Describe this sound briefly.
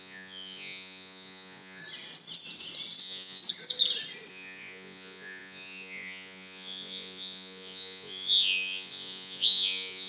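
Songbirds singing.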